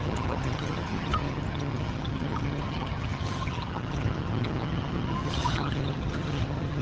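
Shallow river current flowing steadily around hands holding a steelhead in the water, with a low rush and a few small splashes and trickles, one a little louder about five and a half seconds in.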